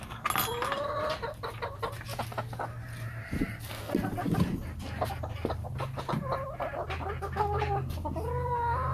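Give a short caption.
Backyard hens clucking and giving several drawn-out calls.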